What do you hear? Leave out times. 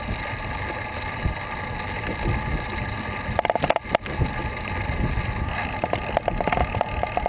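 Riding noise from a moving bicycle.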